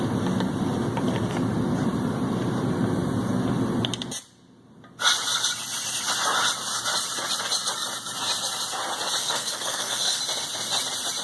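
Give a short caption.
Compressed air from a blow gun cleaning off a crankshaft.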